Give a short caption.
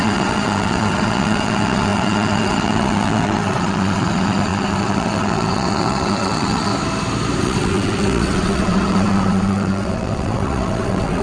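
Diesel engine and hydraulics of a truck-mounted digger derrick running steadily, an even hum with a held low tone.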